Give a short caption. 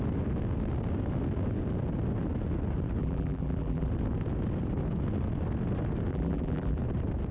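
Loud, steady wind buffeting on the microphone in the open cockpit of a KTM X-Bow at track speed, with the car's engine running beneath it as a dull rumble.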